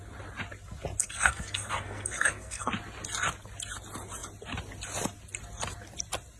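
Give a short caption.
Snow crunching in quick, irregular crackles as it is pressed and worked by hand, over a steady low rumble.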